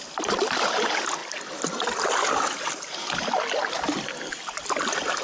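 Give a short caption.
Kayak paddle strokes in slow river water: the blades dip and splash.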